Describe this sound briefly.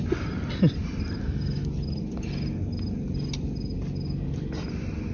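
Cricket chirping faintly.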